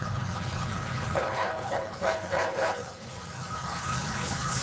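CSX freight train's GE Evolution-series diesel locomotives rumbling past, with the lead locomotive's horn sounding a chord in two short blasts about one and a half seconds in.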